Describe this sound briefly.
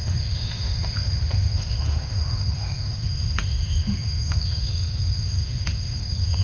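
Insects buzzing steadily on one high tone, over a constant low rumble.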